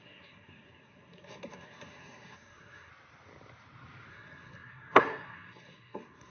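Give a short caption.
Solid wooden joint pieces knocking and clattering as they are handled and fitted together.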